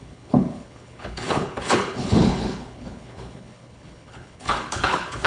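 A speed square being handled against drywall while a pencil line is drawn along it. There is a sharp knock about half a second in, then a few light scrapes and taps, and more handling noise near the end.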